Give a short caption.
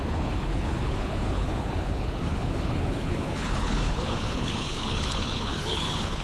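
Steady rainy-street traffic noise: vehicles and tyres on a wet road, with wind rumbling on the microphone.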